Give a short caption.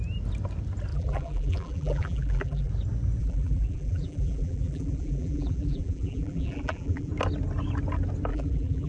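Water splashing and sloshing as a person wades in shallow floodwater and handles a mesh net fish trap.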